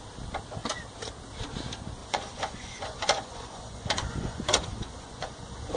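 Irregular clicks and light knocks of electrical cable and hands against a metal Square D breaker panel while the stove-circuit wire is worked into it.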